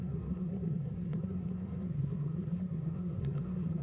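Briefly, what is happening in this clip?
Small propeller airplane's engine and propeller droning steadily in cruise, heard from inside the cabin, with an even, unchanging pitch.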